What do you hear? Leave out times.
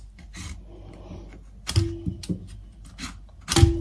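Cassava root being shaved on a handheld vegetable slicer.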